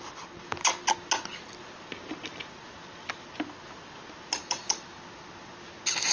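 Budgerigar making short, sharp clicks in quick runs of two to four, with a brief rattling burst near the end.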